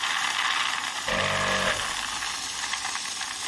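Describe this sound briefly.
Compressed air hissing steadily out of the open end of an ARB air locker line, blowing oil out of a line that had filled with diff oil and stopped the rear locker working.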